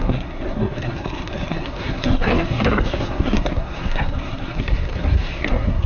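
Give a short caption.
Mountain bike ridden over a rough trail, the bike clattering with many sharp knocks and rattles over a low rumble.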